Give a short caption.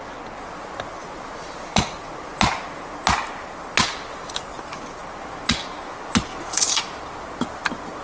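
Small wooden-handled axe splitting firewood into kindling on a log.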